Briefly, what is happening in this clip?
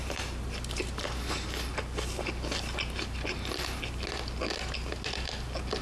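Close-miked chewing of a lettuce wrap of grilled pork belly with raw garlic and chili pepper.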